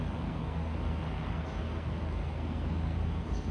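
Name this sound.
animal chirp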